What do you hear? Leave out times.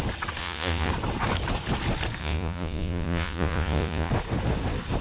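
Wind buffeting the microphone over a mountain bike rolling fast down a dirt trail, its tyres crunching on dirt and rock, with many sharp rattles and knocks from the bike over bumps.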